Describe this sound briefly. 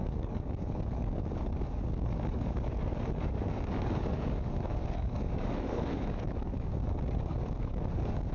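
Wind rushing over the microphone, with road and engine noise from a motorcycle cruising steadily at highway speed.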